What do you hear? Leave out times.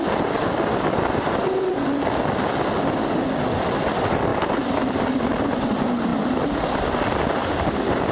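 Voyager 1 plasma wave instrument (PWS) wideband recording from inside Io's plasma torus, played back as sound: a dense, rushing hiss that swells and fades in uneven pulses.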